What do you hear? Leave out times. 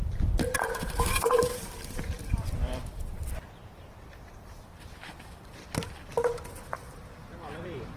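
Wooden kyykkä throwing batons landing on the hard court and knocking wooden pins: sharp wooden clacks and clatter in several bursts.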